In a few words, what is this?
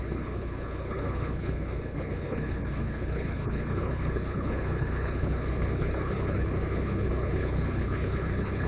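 ATV engine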